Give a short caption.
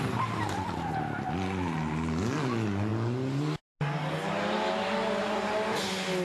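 Rally car engines revving hard, the pitch climbing and dropping again and again as the cars lift off and brake for a hairpin, with tyres squealing.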